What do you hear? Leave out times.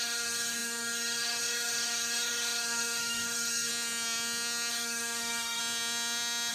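Irvine 15 RE 2.5cc model diesel engine running at high speed on a test stand, turning an 8x6 propeller with a loud, steady, high-pitched buzz.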